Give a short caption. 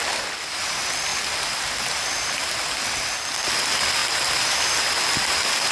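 Steady rain, a hiss dotted with pattering drops, with a high insect trill running under it. The level shifts abruptly a few times.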